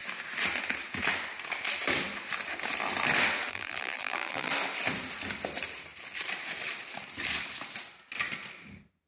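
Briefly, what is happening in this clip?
A padded paper mailer being torn open and crumpled by hand.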